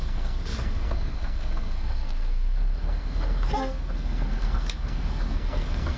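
Scania XT G440 truck's diesel engine running with a steady low rumble, heard from inside the cab while the truck drives slowly on rough ground. A short pitched beep sounds about four seconds in, and there is a single click about a second later.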